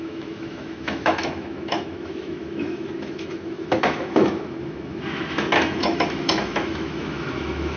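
Steel wrenches clinking and knocking against the flare nut as two spanners are fitted to and worked on the copper refrigerant pipe joint of a split air conditioner's indoor unit, the joint found leaking refrigerant oil. There are several sharp clicks, the loudest a double clank about three and a half seconds in, over a steady low hum.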